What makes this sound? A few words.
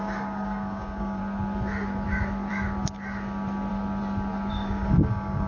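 crow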